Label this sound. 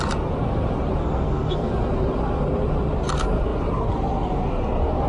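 camera shutter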